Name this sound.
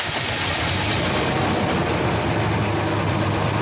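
power tool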